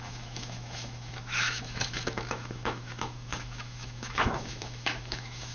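A hardcover picture book being handled and its page turned: paper rustling and a string of sharp clicks and knocks.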